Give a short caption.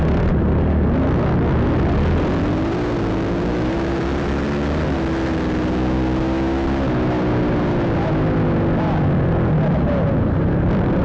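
250 cc motocross bike engine heard on board at racing speed, loud, its pitch rising and falling again and again as the throttle is opened and rolled off through the turns.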